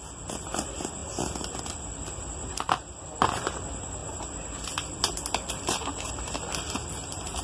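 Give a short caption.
Smartphone box packaging being opened by hand: cardboard and paper rustling and tearing.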